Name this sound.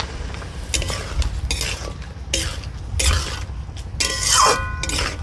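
cooking pan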